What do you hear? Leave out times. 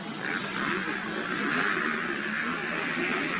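Several motocross bikes racing, their engines revving up and down in pitch.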